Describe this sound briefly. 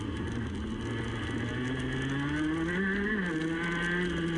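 Racing kart engine heard onboard, revving up along the straights and dropping off into the corners, its pitch rising and falling over and over.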